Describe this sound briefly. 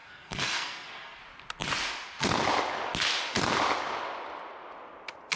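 DP-12 12-gauge double-barrel pump shotgun firing mini buckshot shells.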